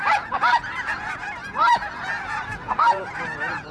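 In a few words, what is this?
goose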